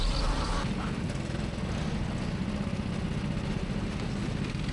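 Go-kart driving on the track: a steady engine rumble with road noise, dropping a little in level about a second in.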